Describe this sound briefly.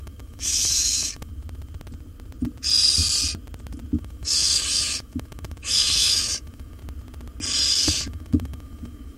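Barn owl nestlings giving their hissing begging call ("snoring").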